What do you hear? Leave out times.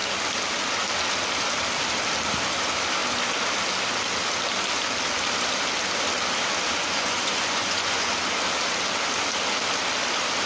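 Steady rain falling, an even hiss with faint scattered drop ticks.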